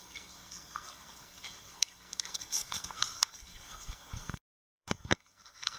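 Dogs eating wet food from metal bowls: quick wet smacks of chewing and licking and small clicks of teeth and tongues against the bowls, busiest in the second half. The sound cuts out for about half a second near the end, followed by a few sharper clicks.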